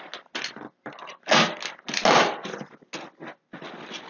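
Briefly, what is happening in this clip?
Utility knife slicing through packing tape and cardboard on a shipping box, in irregular scratchy strokes with tearing and handling of the box.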